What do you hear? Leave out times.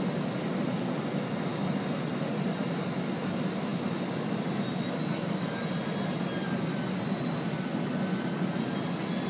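Steady airliner cockpit noise on final approach: a dense rush of airflow and engine noise, with thin engine whines that drift slowly up and down in pitch.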